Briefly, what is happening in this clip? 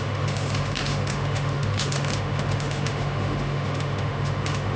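Paper crinkling and rustling in short crackles as a sheet is folded and its creases pressed down by hand into an origami crane.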